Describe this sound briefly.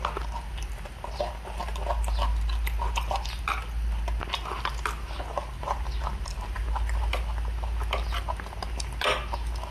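Two monkeys eating fried rice: metal spoons clicking and scraping in plastic bowls, with chewing.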